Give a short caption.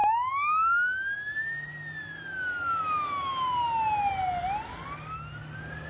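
Siren on a 2010 Pierce Arrow XT fire engine sounding a wail.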